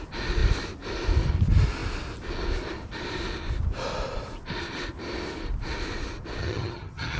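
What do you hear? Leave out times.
A hiker breathing hard through a face mask while climbing steep stairs, in a quick, even rhythm of heavy in-and-out breaths, with a few low thumps.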